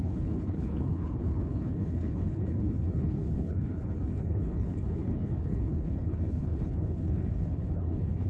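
Cabin noise of an Airbus A320-family jet rolling along the ground, heard from a window seat: a loud, steady low rumble from the engines.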